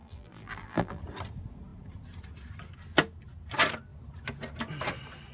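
Irregular clunks, clicks and scrapes of parts being handled in an engine bay as the intake manifold is worked loose and lifted, with one sharper knock near the middle.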